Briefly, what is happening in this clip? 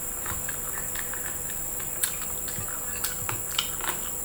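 Close-up eating sounds: chewing and mouth smacks over fried chicken and rice eaten by hand.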